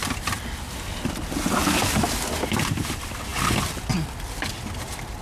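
Rummaging in a truck's back cab: plastic bags rustling and a coiled hose and cables clattering as they are gathered into a plastic basket, with a string of irregular knocks.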